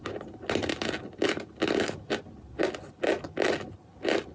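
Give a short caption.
A person biting and chewing hard blocks of chalk.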